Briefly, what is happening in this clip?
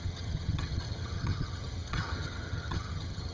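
A soccer ball being juggled, struck by foot and leg in a steady rhythm.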